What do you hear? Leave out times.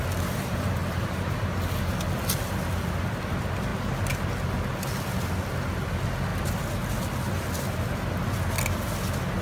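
Steady low machine hum, with a few short, sharp clicks of pruning shears snipping cucumbers from the vine.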